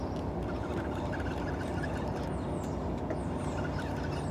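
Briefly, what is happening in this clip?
Small outboard motor running steadily.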